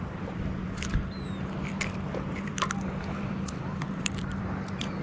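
Handling noise while a small snapper is held and unhooked by hand: scattered light clicks and taps, over a steady low hum.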